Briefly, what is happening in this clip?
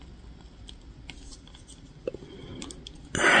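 Mostly near silence with a few faint clicks of small plastic model-kit parts being worked by hand, as the drill piece is pried and slid out of the Geo Javelin's arm.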